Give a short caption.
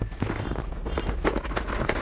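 Unpacking a heat gun from its cardboard box by hand: cardboard scraping and rustling, a plastic bag of metal nozzles crinkling, and irregular handling knocks and clicks.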